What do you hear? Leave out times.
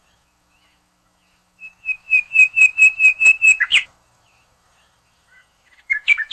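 Bird chirping in quick runs of sharp, evenly spaced high notes.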